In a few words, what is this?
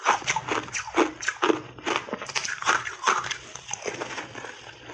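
ice eating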